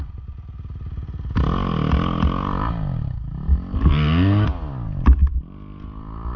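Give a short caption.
Dirt bike engines revving in about four bursts, the pitch sweeping up and dropping back each time, as a rear wheel spins to claw up a muddy, snowy slope. A few sharp knocks sound between the revs.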